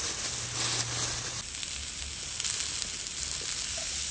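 Squirrel meat sizzling in a frying pan over a campfire: a steady hiss with small crackles.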